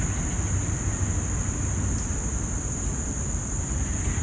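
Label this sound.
diesel locomotive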